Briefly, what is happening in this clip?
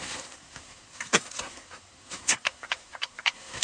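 Hand tools working on a two-stroke moped engine: scattered small metal clicks and knocks.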